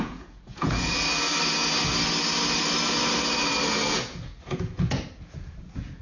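Makita cordless drill-driver driving a screw at an angle through the top of a wall stud (toenailing). There is a short run of the motor, a brief pause, then a steady run of about three and a half seconds. A few light knocks follow as the drill is handled.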